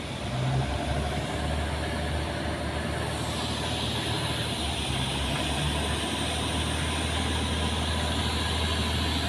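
Small tanker's diesel engine running with a steady low drone as the ship passes close by, with a hiss over it that grows a little brighter about halfway.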